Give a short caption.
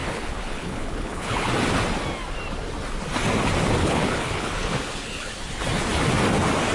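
Ocean waves breaking and washing on a beach.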